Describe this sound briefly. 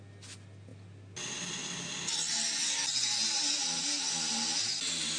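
Proxxon rotary tool's abrasive cutoff disc grinding through a steel screw held in a vise.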